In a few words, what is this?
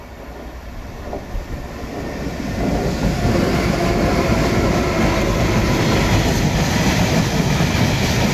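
freight train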